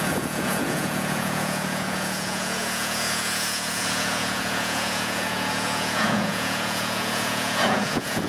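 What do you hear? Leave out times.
Steam locomotive No. 47406, an LMS 'Jinty' 0-6-0 tank engine, drawing its train toward the platform with a steady hiss of steam.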